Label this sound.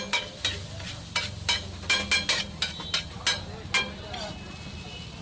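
spatula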